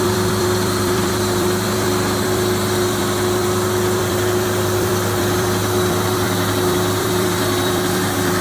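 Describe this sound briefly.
Wood-Mizer LT40 band sawmill running steadily, its electric motor giving a constant hum.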